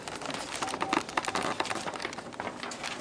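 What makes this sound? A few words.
handling noise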